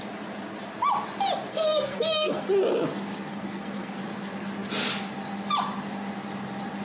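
Alaskan malamute puppy whimpering in its sleep: a run of about five short, high whines that fall in pitch, some of them wavering, then a soft breath and one more brief whine near the end.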